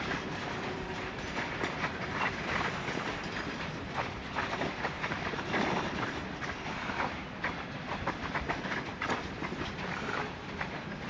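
Railroad hopper cars of a freight train rolling past, steel wheels clicking over rail joints over a steady rumble.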